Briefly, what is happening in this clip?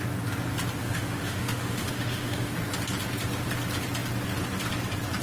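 HO scale model train rolling along sectional track.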